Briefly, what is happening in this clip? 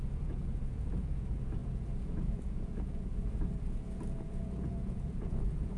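Inside the cabin of a Toyota Avanza driving through rain: a steady low rumble of the car on the wet road, with a hiss of rain and scattered light ticks of drops on the windshield.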